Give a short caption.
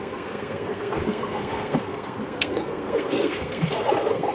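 Water sloshing against a small boat's hull.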